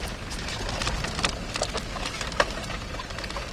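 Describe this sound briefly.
A 4x4 driving slowly on a gravel track, heard from inside the cab: low engine and tyre rumble with scattered clicks of stones.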